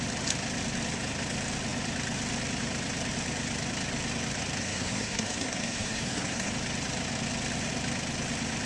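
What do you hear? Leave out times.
Small farm tractor engine idling steadily.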